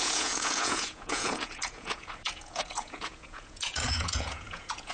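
A man eating ramen close to the microphone: a loud mouthful lasting about a second near the start, then chewing with many short smacks and clicks.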